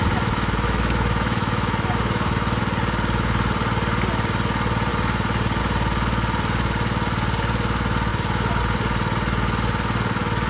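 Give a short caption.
Small engine-driven water pump running steadily at an even speed, pumping a pond dry.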